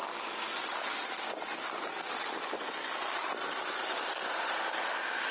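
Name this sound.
engine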